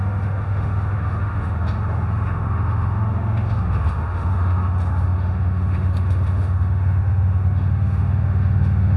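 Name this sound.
engine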